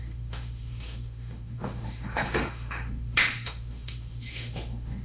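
Scattered light clicks and taps of small objects being handled, the loudest about three seconds in, over a faint steady low hum.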